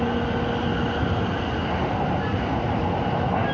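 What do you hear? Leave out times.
Commuter train running noise heard from inside the carriage.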